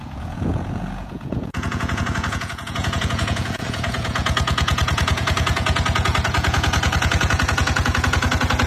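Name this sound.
tractor engine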